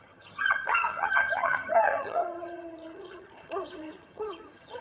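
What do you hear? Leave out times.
Dogs barking excitedly in three quick runs of high yaps, the last one trailing off into falling yelps.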